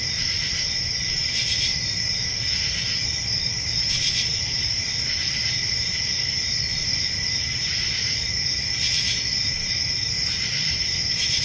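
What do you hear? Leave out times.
A chorus of crickets trilling steadily in two high, unbroken tones.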